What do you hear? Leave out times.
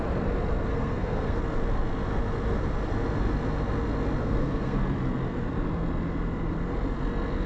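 Motorcycle heard from on board.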